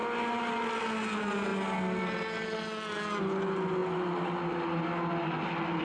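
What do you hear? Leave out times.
A pack of four-cylinder compact stock cars racing on a short paved oval. Several engines run at high revs together, their notes rising and falling as the cars take the turns.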